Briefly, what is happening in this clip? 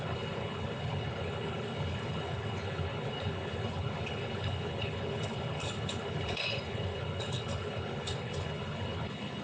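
Kitchen utensils clinking against a cooking pot over a steady hiss, as boiled chicken is lifted out to be shredded.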